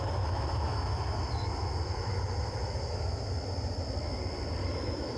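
Departing aircraft's engine noise, heard from a distance as a low rumble that slowly fades as the plane climbs away.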